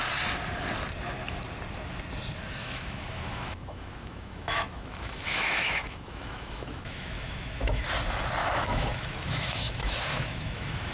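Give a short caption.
Kitchen food-handling sounds.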